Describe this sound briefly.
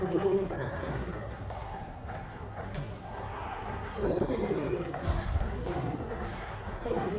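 Table tennis ball clicking off paddles and the table in rallies, in sharp irregular knocks, with people talking throughout.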